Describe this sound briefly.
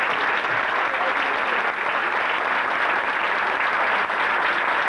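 Hall audience applauding steadily after a speech.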